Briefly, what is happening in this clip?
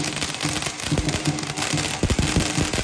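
Handheld firework fountains and firecrackers crackling and hissing without a break.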